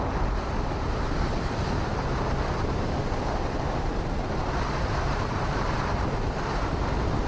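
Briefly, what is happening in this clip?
Sport motorcycle cruising at a steady speed on the open road: an even engine note under heavy wind rush on the camera microphone.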